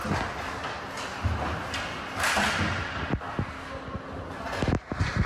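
A series of sharp thuds and knocks over steady background noise, the loudest a quick cluster of three about four and a half seconds in.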